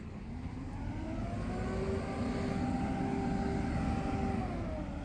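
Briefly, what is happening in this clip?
City street traffic as an articulated Mercedes-Benz city bus pulls away and drives off.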